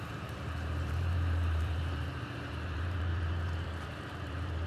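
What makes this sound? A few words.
boat engine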